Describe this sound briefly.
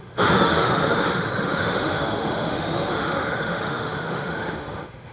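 Propane roofing torch burning with a loud, steady rushing sound as it heats a torch-down roofing membrane on a chimney crown.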